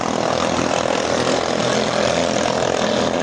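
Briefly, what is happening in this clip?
Ketinting longtail racing boat engines running at full speed on the river, a loud, steady drone.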